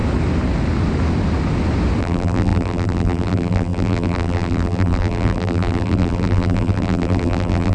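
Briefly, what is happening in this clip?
Cessna 172 light aircraft in flight: the steady drone of its piston engine and propeller, mixed with wind rushing over a wing-mounted camera's microphone.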